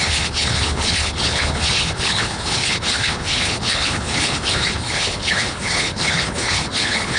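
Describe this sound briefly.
Hand drill: a wooden spindle spun back and forth between the palms.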